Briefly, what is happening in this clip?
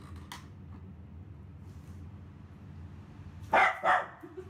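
A poodle barking at a black balloon.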